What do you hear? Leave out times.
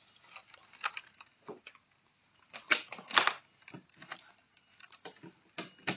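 Scattered light plastic clicks, taps and rustling as wires and plug connectors are handled and pressed onto a robot vacuum's main circuit board, with a few sharper clicks.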